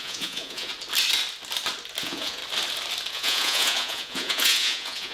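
Glossy Christmas wrapping paper being crinkled and torn off a present by hand, in an irregular rustle with several louder rips.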